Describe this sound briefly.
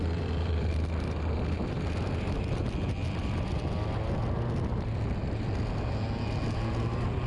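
Two-stroke kart engines racing in a close pack, recorded onboard. A constant high buzz whose pitch rises and falls again and again as the drivers accelerate and lift, over a steady low rumble.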